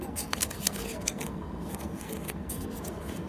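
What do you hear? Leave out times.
Colour paper handled by fingers, folded and pressed onto a paper sheet.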